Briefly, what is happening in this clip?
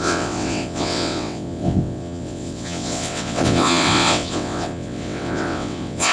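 Handling noise from sealing a foil-taped kitchen exhaust duct: irregular rustling and scraping in short bursts of noise.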